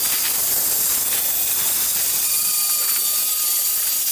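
A power tool working steel stock: a steady high hiss with a faint steady whine, and a short louder burst near the end.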